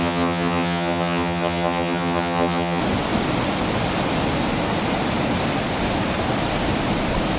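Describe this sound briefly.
Brown floodwater pouring over a low concrete dam and churning below it: a steady, even rushing noise.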